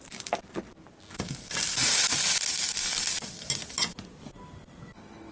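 Cabbage, carrot and sausage stir-frying in a hot pan, sizzling for a couple of seconds around the middle. A few sharp utensil clicks against the pan come before and near the end of the sizzle.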